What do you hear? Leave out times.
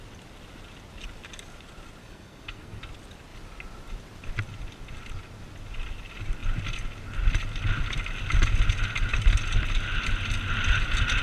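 Mountain bike rattling and bumping down a rocky gravel trail, with wind rumble on the helmet-camera microphone.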